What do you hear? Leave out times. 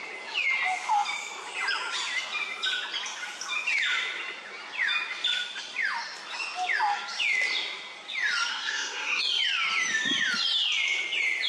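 Birds calling.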